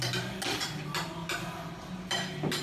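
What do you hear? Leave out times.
Spoons and forks clinking and scraping against plates as people eat: a scattered series of short, light clicks.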